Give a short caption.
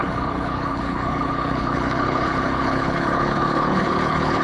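Quad bike (ATV) engine running at low speed.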